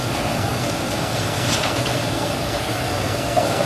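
Steady low background hum of room noise, with no speech.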